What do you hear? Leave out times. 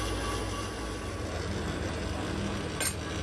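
Metal lathe running, its chuck spinning an iron gearbox pinion workpiece as it is machined: a steady mechanical drone with a low hum.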